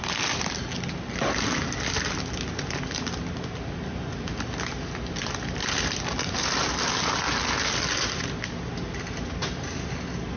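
Packaging crinkling and rustling as it is handled, with a sharp click about a second in and a louder stretch of crinkling from about five and a half to seven and a half seconds in.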